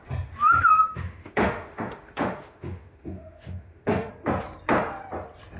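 Rose-ringed parakeet calling: a short whistle about a second in, then a string of short, sharp calls at a quick, uneven pace.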